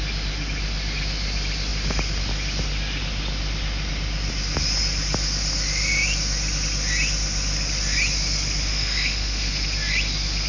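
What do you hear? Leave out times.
Insects chirping.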